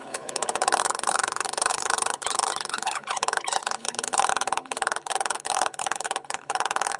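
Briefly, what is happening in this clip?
Wooden mallets striking wood-carving chisels in quick, irregular taps from two carvers working at once, the chisels cutting into a block of wood.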